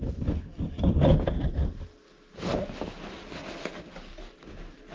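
Singer sewing machine stitching a burst through heavy tent fabric, stopping about two seconds in, with a sharp click a moment later.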